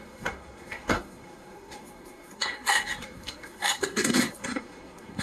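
Stainless steel pressure cooker lid being fitted onto the pot: a few separate metal clinks, then a cluster of clanks and scrapes about two and a half to four seconds in.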